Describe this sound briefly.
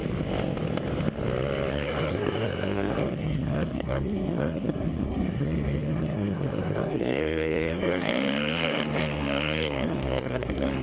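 Kawasaki KX450F's single-cylinder four-stroke engine running hard under racing load, its pitch rising and falling again and again as the throttle is worked, heard from the rider's helmet-mounted camera.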